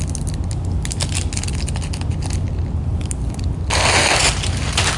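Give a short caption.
Packaging crinkling and rustling in irregular spurts as a wig is unpacked.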